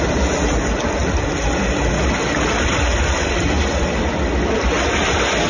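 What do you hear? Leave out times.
Atlantic Ocean surf washing onto a sandy beach in a continuous rush, with wind rumbling on the microphone.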